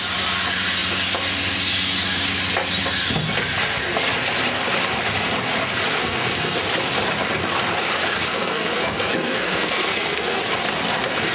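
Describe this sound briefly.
Rotary-shear tyre shredder with its rows of cutter discs tearing up a whole tyre.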